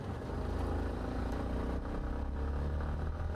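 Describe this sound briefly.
Yamaha XTZ 250 Ténéré's single-cylinder engine under way at town speeds, speeding up and easing off several times, its pitch rising in each pull and falling back at the shifts and when slowing.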